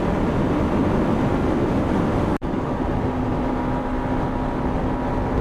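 Yamaha MT-15's 155 cc single-cylinder engine running while riding, mixed with heavy wind rush over the microphone; from a little under halfway in the engine holds a steady note. The sound cuts out for an instant twice.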